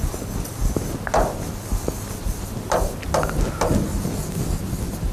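Chalk scratching and tapping faintly on a chalkboard as words are written, in a few short strokes.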